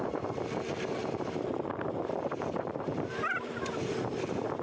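An engine idling steadily, with a stream rushing and wind on the microphone.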